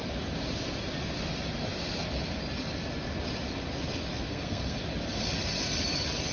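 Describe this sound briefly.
Freight train of tank cars and boxcars rolling past with a steady low rumble.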